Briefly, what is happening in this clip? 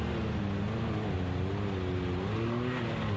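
Can-Am Maverick X3 X RS side-by-side's turbocharged three-cylinder engine revving up and down in uneven surges as it drives up a flooded creek, with water splashing and rushing around its wheels.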